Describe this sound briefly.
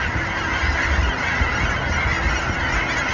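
A huge flock of cackling geese calling all at once overhead: a dense, steady din of many overlapping high cackles and honks.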